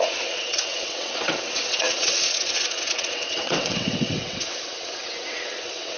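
Sausage pieces sizzling in a nonstick skillet, a steady light hiss, with a few short clicks of tongs against the pan as the pieces are picked up.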